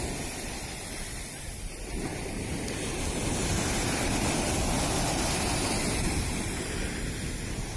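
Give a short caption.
Sea surf breaking and washing up a sandy beach, swelling and easing as each wave comes in, with wind buffeting the microphone.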